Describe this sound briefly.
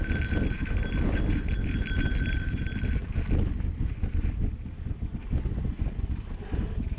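Mountain bike rolling over dirt singletrack: heavy low rumble of wind on the microphone and the tyres on the trail, with irregular rattles and knocks from the bumpy ground.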